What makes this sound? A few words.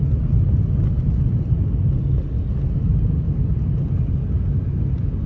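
vehicle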